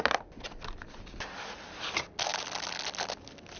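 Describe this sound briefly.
Cardboard box being opened and the plastic bags of eraser pieces inside crinkling as they are handled and lifted out.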